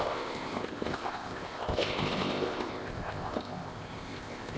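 Shallow surf splashing and lapping against a rocky shoreline as a hooked black drum thrashes in the water, with wind rumbling on the microphone. A louder rush of splashing comes about two seconds in.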